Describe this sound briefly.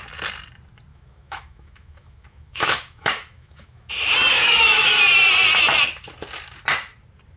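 Power tool run in short bursts, driving the threaded rods of a coil spring compressor to compress a strut spring.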